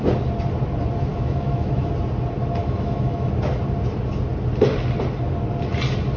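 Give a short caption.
Steady low machine hum with a faint constant whine, and a few light knocks and clicks scattered through it.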